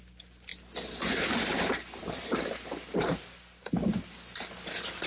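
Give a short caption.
Two-stroke chainsaw making the release cut that frees a tree for felling.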